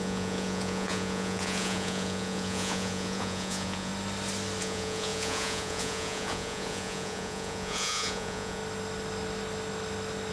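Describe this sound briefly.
Steady electrical hum.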